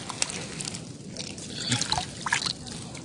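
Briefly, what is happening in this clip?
Water trickling, sloshing and dripping, with rustling of dry grass and stems, as a green mesh frog trap is worked loose from a shallow ditch and lifted out.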